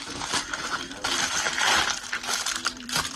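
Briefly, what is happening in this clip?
Packaging crinkling and rustling in hands as a small mail-order item is handled and unwrapped, in several short bursts.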